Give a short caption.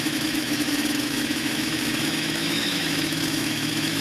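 Spider 450 quadcopter's brushless motors and propellers, heard from its onboard Mobius camera, humming steadily with a high whine over the buzz.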